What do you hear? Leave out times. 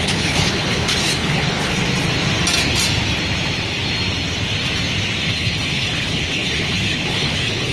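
Egg omelette and oil sizzling on a flat iron griddle, with a few sharp clinks of a metal spatula. A low rumble of street traffic runs underneath.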